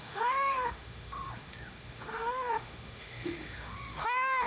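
Tuxedo cat meowing three times, each call rising and then falling in pitch, with fainter short mews in between.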